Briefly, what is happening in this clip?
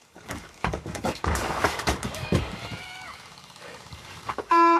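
Airsoft player running in and dropping to the ground, with knocks and scuffs of boots and gear.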